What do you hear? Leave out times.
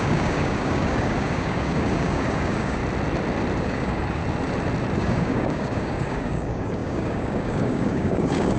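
Airflow rushing over the onboard camera microphone of a Dynam Waco electric RC biplane in flight, with a low motor and propeller hum.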